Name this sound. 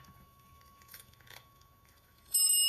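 service bell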